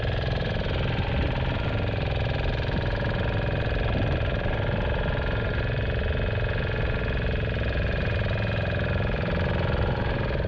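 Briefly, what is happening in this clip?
Fishing boat's engine running steadily, a dense, even drone.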